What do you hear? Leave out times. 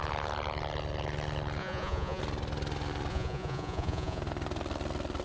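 Helicopter running close by, loud.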